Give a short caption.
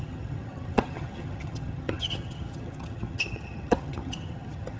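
Tennis rally on a hard court.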